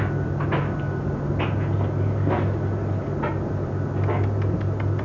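Four-week-old Border Collie puppies moving about their pen, with scattered short squeaks and small clicks, over a steady low electrical hum.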